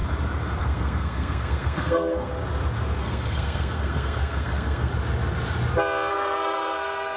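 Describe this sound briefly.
Freight locomotive horn sounding for a grade crossing.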